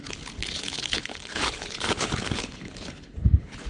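Plastic wrapping crinkling and tearing in quick bursts, with a dull thump about three and a half seconds in.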